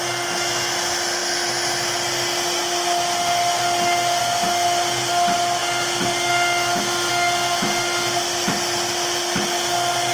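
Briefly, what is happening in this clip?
CNC router spindle running with a steady whine while its bit carves a relief pattern into a wooden panel, with a constant hiss of cutting. Higher tones come and go over the steady note as the bit moves.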